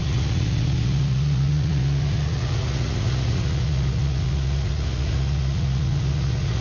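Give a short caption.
Cabin noise of a Cessna 310C twin in cruise at 2200 RPM: its two engines and propellers drone steadily.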